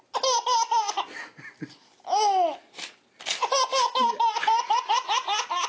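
Baby laughing: a short run of rapid, high-pitched laughs, a single rising-and-falling squeal about two seconds in, then a long unbroken string of quick laughs.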